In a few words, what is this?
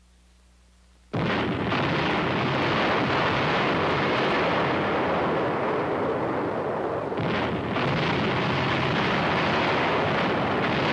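artillery fire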